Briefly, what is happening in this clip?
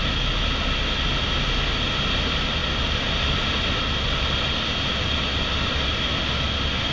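Cabin sound of an Airbus AS350 (H125) single-turbine helicopter in cruise flight: a steady high turbine whine over the low rumble of the main rotor, heard from inside the cabin.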